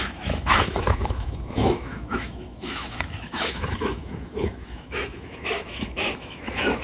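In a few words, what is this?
dog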